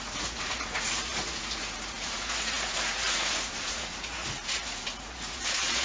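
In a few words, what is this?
rustling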